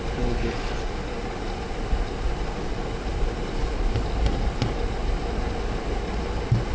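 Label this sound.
background noise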